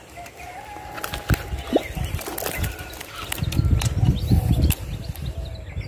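Knocks, clicks and low rumbling handling noise close to the microphone while a rod and baitcasting reel are handled, loudest about four to five seconds in and again near the end. A dove coos faintly in the background.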